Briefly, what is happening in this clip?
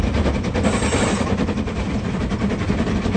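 Steam rack-railway locomotive.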